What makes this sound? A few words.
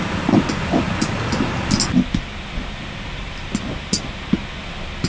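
computer mouse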